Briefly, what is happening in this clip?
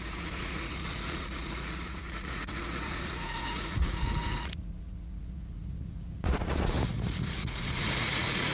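Badly worn magnetic film sound track.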